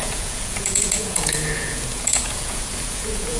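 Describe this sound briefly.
Computer keyboard keys and clicks tapped in irregular short clusters, about a dozen sharp clicks in all.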